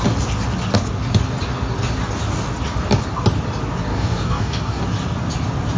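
A plastic bench scraper knocking against the countertop as it chops bread dough into pieces, four sharp taps in two close pairs, about a second in and about three seconds in. Under it a steady low hum runs throughout.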